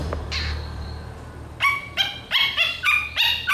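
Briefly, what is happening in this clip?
Long-tailed shrike (cendet) singing in loud bursts of fast, harsh chattering phrases separated by short pauses.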